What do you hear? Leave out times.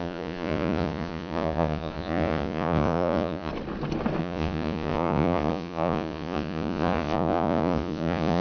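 Electric mountain bike riding over a leafy dirt forest trail: tyres rolling on dirt with frequent knocks and rattles from the bike over bumps, and wind rushing on the handlebar camera's microphone.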